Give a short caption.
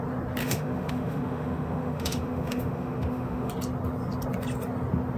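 Transparent plastic photo cards handled and set down on a desk.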